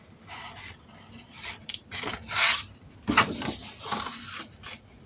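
White cardstock rustling and scraping as it is handled, slid and rubbed flat on a craft mat: a string of short, soft paper rustles, the strongest a little after the middle.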